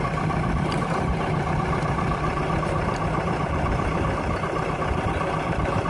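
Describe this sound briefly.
JCB backhoe loader's diesel engine idling steadily.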